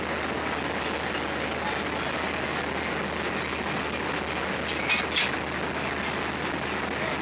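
Diesel locomotive engine idling close by, a loud steady rumble. Two sharp metal clinks come about five seconds in.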